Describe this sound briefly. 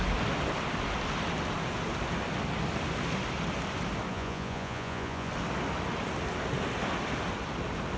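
Small waves washing onto a pebble beach, with wind buffeting the microphone.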